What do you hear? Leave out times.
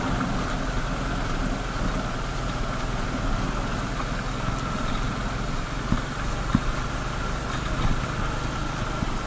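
Motorcycle engine running steadily while riding over a rough dirt and gravel road, with a few sharp knocks and rattles from the bumps.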